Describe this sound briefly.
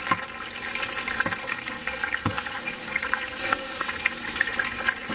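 Chicken thigh frying in shallow oil in a nonstick pan.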